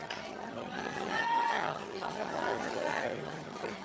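Voices talking over one another in a large hall: speech and audience chatter.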